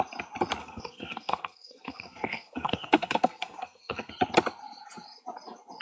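Computer keyboard typing: faint, quick, irregular keystrokes in several short runs, thinning out near the end.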